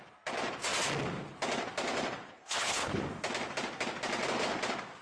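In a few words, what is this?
machine gun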